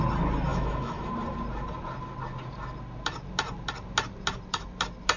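Small brush scrubbing cleaning chemical over a driver IC on a TV panel's source circuit board: a faint rubbing scratch that fades over the first few seconds. About three seconds in, a run of sharp, evenly spaced ticks follows, roughly three a second, for about two seconds.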